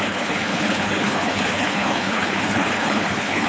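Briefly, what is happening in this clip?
Asphalt paver's diesel engine running at a steady speed, heard up close from on board the machine.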